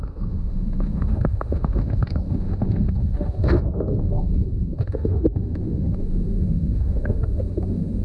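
Underwater sound from a camera held beneath the surface at a boat's stern: a steady low rumble of moving water against the camera housing, with scattered clicks and knocks throughout.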